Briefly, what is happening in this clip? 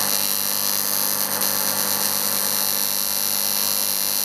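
TIG welding arc burning steadily: an even electrical buzz with a hiss above it, broken by a few faint crackles.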